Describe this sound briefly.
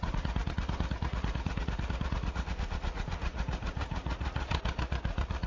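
1952 John Deere B tractor's two-cylinder engine running, its exhaust giving a rapid, even popping.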